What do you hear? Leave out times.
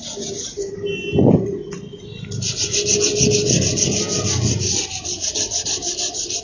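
Sandpaper rubbed by hand in quick back-and-forth strokes over a Toyota Innova's plastic bumper, sanding the surface down to prepare it for repainting.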